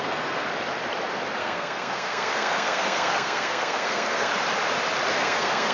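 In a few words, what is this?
flowing water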